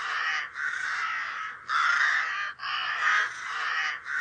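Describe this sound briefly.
Harsh, crow-like cawing.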